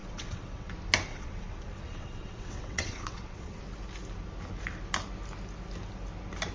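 A metal spoon stirring a thick mixture of curd, makhana and grated apple in a glass bowl, quiet apart from a few faint clicks of the spoon against the glass.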